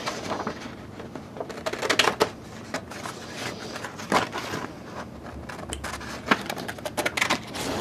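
Paper template being handled and cut with scissors: irregular crisp snips and rustles.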